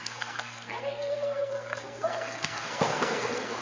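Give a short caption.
Pool water splashing as a puppy enters the water and swims.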